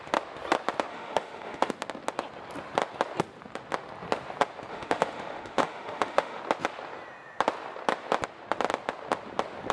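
Aerial fireworks going off: a dense, irregular run of sharp cracks and pops, several a second.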